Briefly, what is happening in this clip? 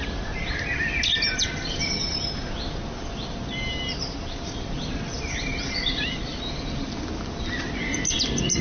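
Songbirds singing.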